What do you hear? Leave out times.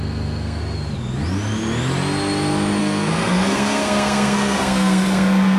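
Jet boat's outboard motor revving up as the boat gets under way.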